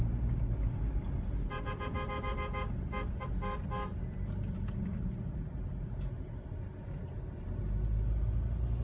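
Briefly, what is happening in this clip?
Steady low rumble of a car driving, heard from inside the cabin.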